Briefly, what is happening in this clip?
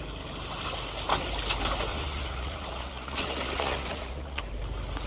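Fishing boat's engine running with water splashing against the hull as a hooked tuna thrashes at the surface and is gaffed.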